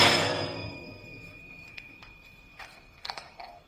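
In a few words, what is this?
spanner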